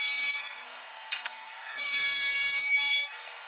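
Table saw with a stacked dado blade cutting shallow dados across a plywood panel in two passes, one on each side. The first cut ends about half a second in and the second runs for a little over a second from about two seconds in, with the saw's steady running whine between them.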